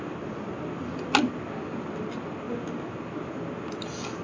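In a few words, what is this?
mouse click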